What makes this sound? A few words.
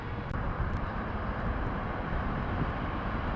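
train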